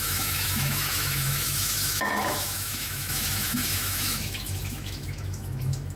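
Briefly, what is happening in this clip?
Kitchen tap running into a sink over raw chicken held in a plastic colander.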